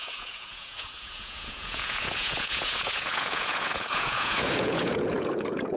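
Water rushing under a rider sliding fast down a steep open water slide, a steady noisy rush that builds. Near the end comes a louder, heavier splash as the rider plunges into the landing pool.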